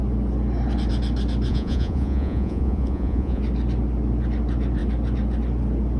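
Crayola felt-tip marker dabbing short leaf strokes on paper: a quick run of scratchy strokes about half a second in, then fainter scattered dabs.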